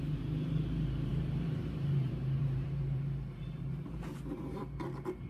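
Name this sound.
vehicle engine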